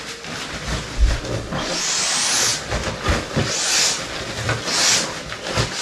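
Montbell air mat being filled from its pump bag: squeezed air rushes through the mat's one-way valve in four hissing pushes, the first and longest about one and a half seconds in, with handling clicks and a low thump between them.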